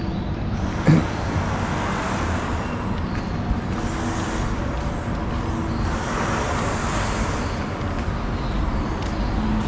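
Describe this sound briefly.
Steady rumble of street traffic.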